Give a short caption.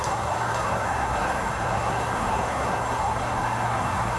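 Steady distant noise of an approaching Canadian Pacific freight train.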